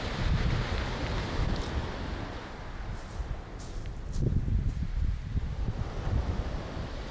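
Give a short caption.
Waves breaking and washing on a shingle beach, the surf swelling and easing, with wind buffeting the microphone.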